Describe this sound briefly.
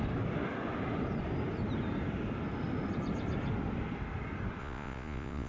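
Airbus A350's Rolls-Royce Trent XWB jet engines at low taxi power as the airliner rolls slowly past: a steady jet noise without change.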